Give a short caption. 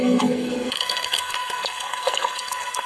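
Screwdriver and hands working a plastic two-gang wall socket.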